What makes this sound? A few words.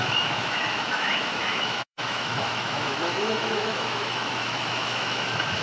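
ambient noise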